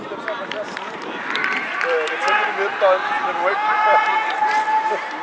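Indistinct voices of several people talking and calling outdoors, with no words clearly made out.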